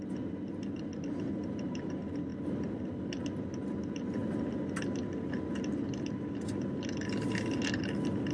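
Airliner cabin noise while the plane rolls along the runway: a steady rumble from the engines and the airflow, with a faint steady tone and light ticks and rattles from the cabin. The rattles thicken into a brief clatter about seven and a half seconds in.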